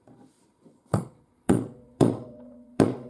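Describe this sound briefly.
A hammer striking a metal snap-setting punch to set press-stud fasteners into a leather sheath.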